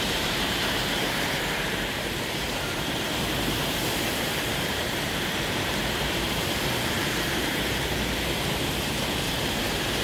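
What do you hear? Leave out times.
Torrential rain falling on an asphalt road, a dense steady hiss, with cars and motorbikes driving through the downpour and the water on the road.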